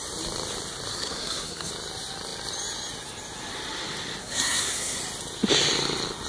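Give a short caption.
Domestic cat purring steadily as it is stroked.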